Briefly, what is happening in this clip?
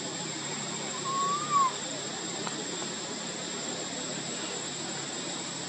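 Steady outdoor hiss with a thin high whine throughout.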